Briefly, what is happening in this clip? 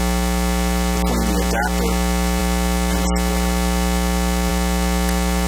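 Steady electrical mains hum, a buzz with many evenly spaced overtones and an unchanging level.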